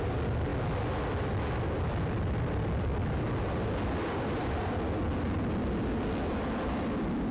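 Loud, steady jet engine noise from Black Eagles T-50B Golden Eagle display jets flying over the airfield.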